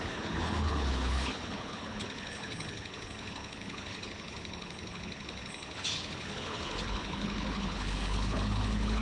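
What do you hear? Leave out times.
City bus heard from inside the cabin while under way.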